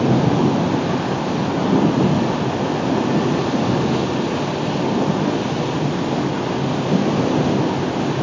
Carron Valley Reservoir Dam, Denny, UK - Waterway Ferrics Recording 003
Recorded with a pair of DPA4060s and a Sound Devices MixPre-3.
Scotland, United Kingdom